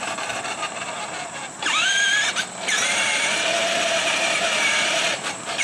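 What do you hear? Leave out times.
Battery-powered children's ride-on toy quad running, its electric motor and gearbox whining steadily as the plastic wheels roll over asphalt.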